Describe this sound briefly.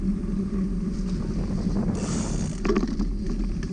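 Bicycle rolling on a rough concrete street: a steady low tyre and road rumble, with wind on the microphone.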